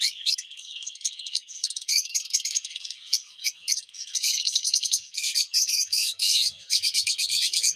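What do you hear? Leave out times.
A flock of peach-faced lovebirds chattering: many rapid, shrill chirps overlapping without a break.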